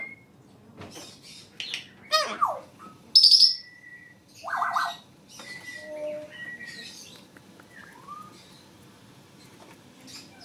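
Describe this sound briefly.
African grey parrot making a string of short calls: gliding whistles, chirps and squawks.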